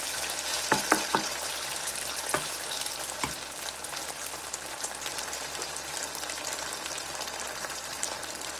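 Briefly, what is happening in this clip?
Beef, onion and garlic sizzling in a hot wok, with a wooden spatula scraping and knocking against the pan as the food is stirred.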